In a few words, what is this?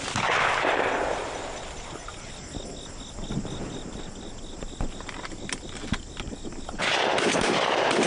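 shotgun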